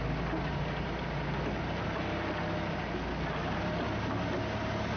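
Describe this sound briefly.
Heavy diesel earthmoving machine's engine running under load, its note shifting as it works.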